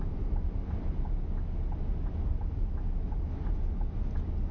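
Scania R500's V8 diesel engine and the road heard from inside the cab while the truck drives: a steady low drone, with faint, irregular light ticks over it.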